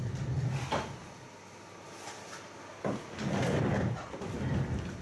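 Handling noise of a boxed doll set, a cardboard box with a plastic window, being picked up and moved: a sharp knock about half a second in, then louder bumping and scraping of the packaging from about two and a half seconds in.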